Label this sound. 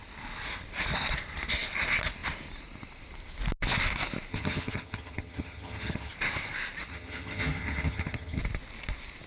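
water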